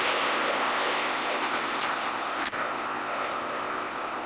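Crane truck's engine running steadily, a constant low hum under an even rush of noise.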